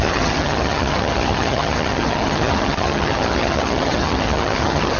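Steady even rushing hiss of outdoor background noise, with two soft low thumps a little past halfway.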